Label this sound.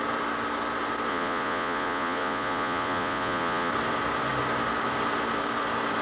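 hum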